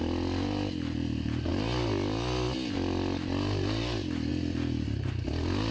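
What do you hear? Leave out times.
Dirt bike engine heard from on board while riding a twisting woodland trail. The engine pitch rises and falls repeatedly with the throttle.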